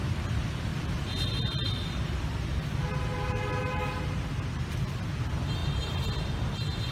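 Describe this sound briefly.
Steady low rumble of city traffic with several short vehicle horn honks.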